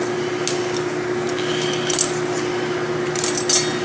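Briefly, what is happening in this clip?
Light metallic clicks and scrapes from fingers handling a circular saw blade.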